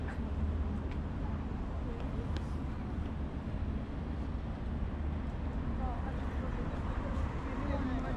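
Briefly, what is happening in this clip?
City street ambience: a steady low rumble of passing road traffic, with passers-by talking faintly.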